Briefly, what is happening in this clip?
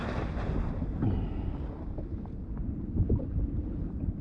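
Wind buffeting the microphone over choppy open water, with waves lapping at a kayak's hull.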